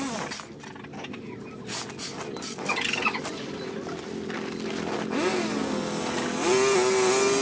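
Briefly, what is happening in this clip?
Small engine of a handheld power tool running in spells.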